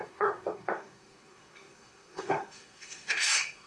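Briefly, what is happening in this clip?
Kitchen knife chopping boiled eggs on a wooden cutting board.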